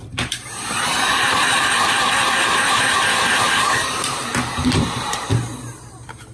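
A Genesis GHG1500A heat gun blowing steadily as it warms the vinyl magazine wrap. It comes on about half a second in and dies away between about three and a half and five and a half seconds in, with a few clicks and handling knocks around the end.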